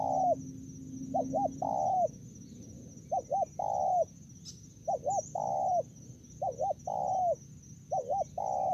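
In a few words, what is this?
dove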